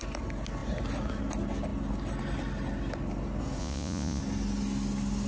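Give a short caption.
An engine running steadily at idle, a low even hum.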